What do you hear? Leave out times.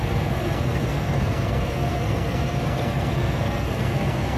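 Cessna 208 Caravan's Pratt & Whitney PT6A turboprop engine and propeller running at taxi power, heard from inside the cockpit: a steady, loud drone.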